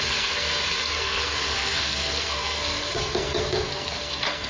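Sliced onions and whole spices sizzling steadily in hot oil in a non-stick pot while a wooden spatula stirs them. About three seconds in come a few sharp taps and knocks of the spatula against the pot.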